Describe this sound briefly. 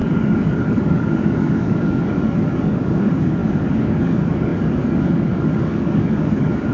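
Steady cabin noise of a Boeing 737-800 in cruise: airflow and engine noise making an even low rumble, with a faint steady whine over it.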